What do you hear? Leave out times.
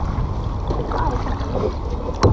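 Kayak being paddled with a double-bladed paddle: water swishing with the strokes over a steady low rush of wind and water.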